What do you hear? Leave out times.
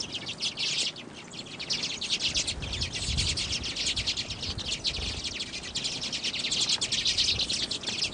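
A flock of redpolls twittering and chattering at close range, a dense run of rapid high calls that swells and eases with short lulls.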